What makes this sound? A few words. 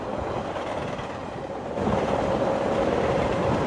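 train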